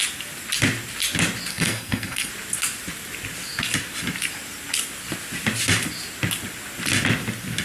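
Close-miked eating: irregular sharp mouth clicks and smacks of chewing onion paratha, about two or three a second, with the soft tearing of the flatbread by hand on a plastic plate.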